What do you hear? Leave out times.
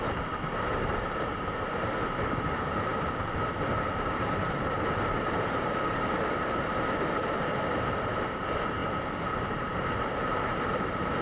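Honda CBR954RR's inline-four engine cruising steadily at motorway speed, about 105 to 113 km/h, buried in heavy wind and road noise on a camera mounted on the motorcycle. The level holds even, with no gear changes or revving.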